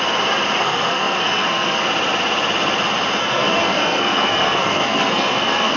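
Underground train noise: a steady high whine over a constant rumble, with an approaching Metropolitan Line S8 Stock train growing slightly louder about halfway through and again near the end.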